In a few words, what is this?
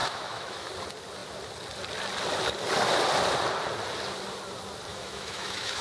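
waves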